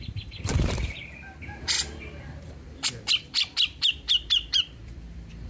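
Cucak jenggot (grey-cheeked bulbul) in a cage: a flutter of wings at the start and again about half a second in, then a rapid run of about eight sharp, loud call notes, about four a second, starting about three seconds in.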